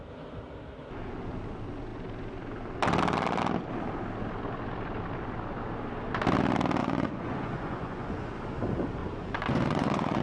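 Three bursts of automatic machine-gun fire from a ship-mounted gun, each lasting just under a second, a few seconds apart, over steady wind and ship noise.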